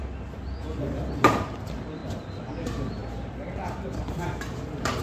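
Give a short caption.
Badminton rackets striking a shuttlecock in a rally.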